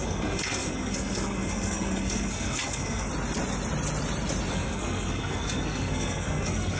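Rendering plant machinery running: a steady low hum with light clicks or knocks about twice a second.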